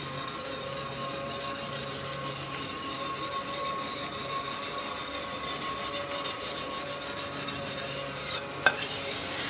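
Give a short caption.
A hand-held sharpening stone in a wooden holder rubbed quickly back and forth along a steel katana blade: a steady scraping rasp of stone on steel.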